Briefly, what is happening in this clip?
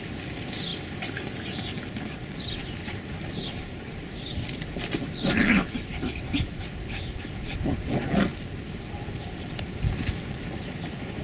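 Beagle puppies giving short yips and whimpers now and then.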